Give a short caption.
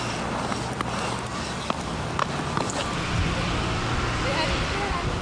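Outdoor camcorder sound with a low steady hum and a few light knocks.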